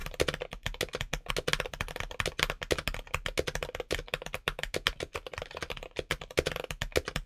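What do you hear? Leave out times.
Fast, continuous typing on a modded James Donkey A3 75% mechanical keyboard with Gateron Orange switches and MT3 doubleshot ABS keycaps. It is a dense, crunchy stream of keystrokes.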